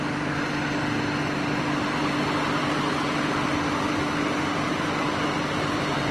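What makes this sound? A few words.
freight train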